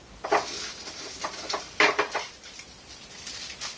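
Small paper seed packets being handled and unfolded: scattered rustling and light knocks, with one sharp click about two seconds in.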